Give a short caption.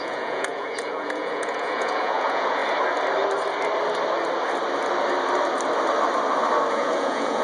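A pack of NASCAR Nationwide Series stock cars with V8 engines running at racing speed.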